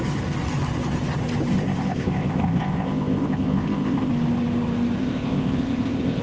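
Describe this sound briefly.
Claas Jaguar 990 forage harvester with its Orbis maize header cutting standing maize close by: loud, steady machine noise with a high whine.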